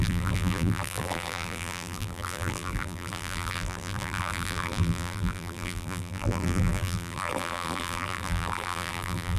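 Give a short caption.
Splashing and sloshing in shallow muddy water as hands tear out weeds and mud around a coconut-trunk log and the log is shifted.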